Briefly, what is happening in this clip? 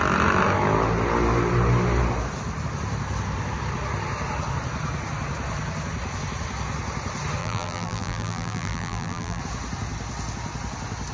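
Street-side cooking ambience: a steady low rumble with a few sharp metal clinks of a spatula early on, and a motor vehicle engine passing close by.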